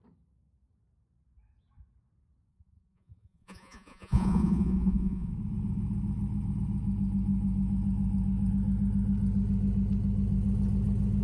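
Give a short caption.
A Chevrolet Silverado 5.3-litre V8 with long-tube stainless headers and a racing muffler, cold-starting after a tune.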